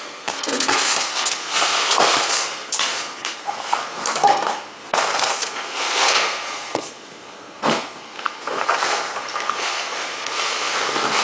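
Irregular rustling, scraping and tapping as flattened cardboard sheets and a long styrofoam strip are handled and moved over a wooden floor.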